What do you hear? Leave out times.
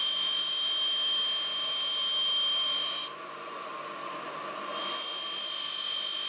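A puukko knife blade being sharpened on a motor-driven lamella sharpening wheel: a steady grinding hiss with a high whine.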